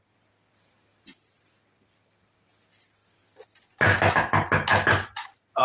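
A rapid run of knocks on a door, about eight quick strokes starting suddenly some four seconds in, after near silence. A short call from a voice follows near the end.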